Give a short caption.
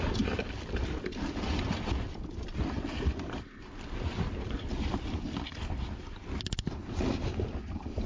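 Continuous scraping, rustling and bumping of a caver's body and clothing against rock while squeezing through a tight mine crawl, with heavy rubbing noise on the camera's microphone.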